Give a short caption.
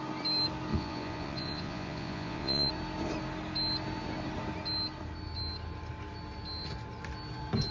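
Steady hum of an incubator's fan and motor.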